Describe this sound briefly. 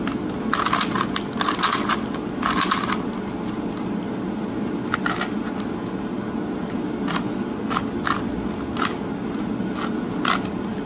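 A Rubik's 3x3 cube being turned by hand, its plastic layers clicking as they snap round.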